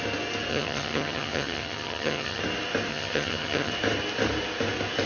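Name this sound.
egg beater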